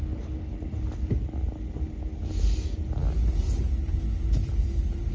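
Low rumbling cabin noise inside a Tesla Model 3 as it starts to reverse at walking pace, with a faint steady hum, a few light clicks and a brief hiss about two seconds in.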